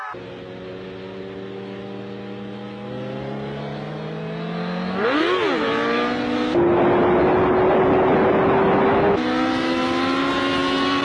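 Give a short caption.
Sportbike engine accelerating hard.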